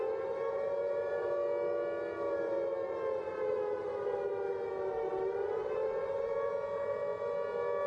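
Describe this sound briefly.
Loud siren wailing.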